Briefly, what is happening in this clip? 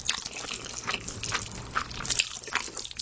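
Close-miked eating sounds: jjapaghetti black-bean noodles slurped and chewed with many small wet clicks and smacks, and some crunching bites of kimchi.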